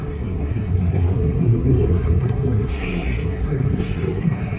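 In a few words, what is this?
wind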